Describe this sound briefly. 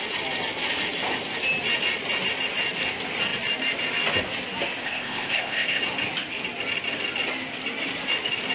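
Steady background noise of a busy shop.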